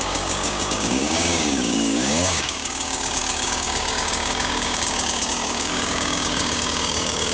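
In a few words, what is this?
motorcycle engine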